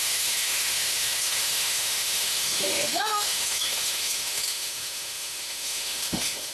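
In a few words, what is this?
frying meat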